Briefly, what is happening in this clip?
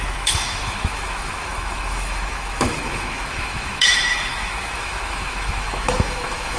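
Stainless steel ladle stirring a simmering curry in a metal pan and clinking against the pan's side.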